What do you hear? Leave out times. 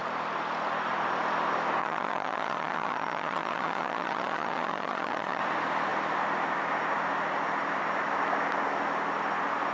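Steady hum of distant traffic outdoors.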